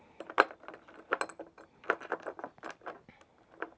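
Small metal bolts and a mounting bracket clicking and clinking irregularly as they are handled and threaded by hand into a plastic snorkel body. The sharpest clicks come about half a second in and near one and a half seconds in.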